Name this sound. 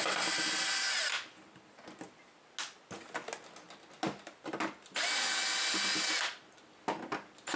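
electric screwdriver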